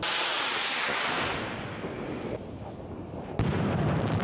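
Spanish Katiuska firework rocket: a sudden hissing whoosh as it climbs, fading away over about two seconds, then the sharp loud bang of its star burst about three and a half seconds in, followed by an echoing rumble.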